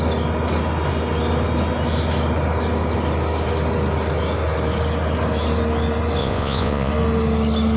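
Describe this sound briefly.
Diesel engine of a Link-Belt LS-3400 long-reach excavator running steadily while it digs, its note shifting a little as the boom and bucket are worked.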